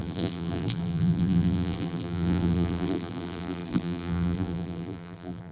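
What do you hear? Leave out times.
Jeep Grand Cherokee's engine, heard from inside the cabin, pulling under throttle over rough frozen ground.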